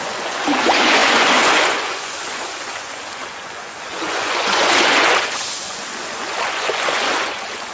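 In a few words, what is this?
sea waves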